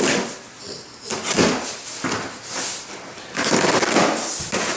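Cardboard shipping box being slit and pulled open: four bursts of scraping and tearing cardboard, the longest about three and a half seconds in.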